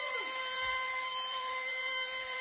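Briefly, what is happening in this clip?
Sharper Image Gravity Rover wall-climbing car's suction fan running, a loud steady whine over a rushing hiss, as the car drives up a wall.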